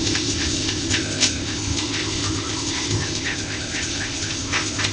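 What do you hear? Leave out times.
Wagyu steaks and diced fat sizzling steadily on a hot teppanyaki griddle, with a steady low hum underneath. Scattered light clicks come through the sizzle.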